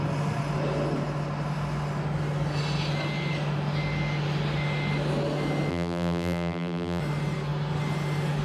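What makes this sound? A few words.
RC truck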